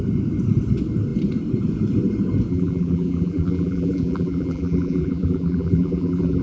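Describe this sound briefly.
Steady low cabin roar inside a McDonnell Douglas MD-83 airliner climbing out after takeoff: rushing airflow and its rear-mounted Pratt & Whitney JT8D-200 turbofans at climb power.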